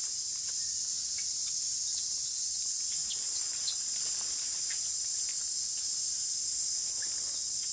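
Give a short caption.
Insect chorus in the forest: a steady, high-pitched shrill drone that holds without a break, with faint scattered clicks and a few short chirps beneath it.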